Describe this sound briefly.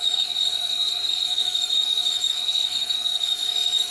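Carbide insert turning the outside diameter of a D2 tool steel roller on a CNC lathe spindle at 340 rpm, with a steady high-pitched squeal of the cut.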